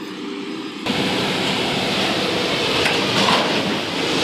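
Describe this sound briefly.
Track relaying train machine moving along the rails.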